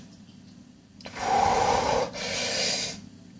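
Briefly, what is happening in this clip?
A man breathing hard through the mouth: two pairs of heavy, noisy breaths in and out.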